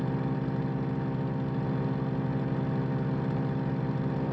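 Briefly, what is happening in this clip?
Hansa C16 wood chipper's engine running at a steady speed, with no wood being fed in.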